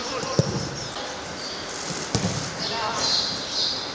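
A football being kicked on a grass pitch: two dull thuds about a second and three quarters apart.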